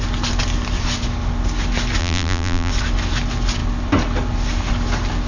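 Small items being picked up and handled on a steel welding table: light clicks and rustles, with one sharper knock about four seconds in.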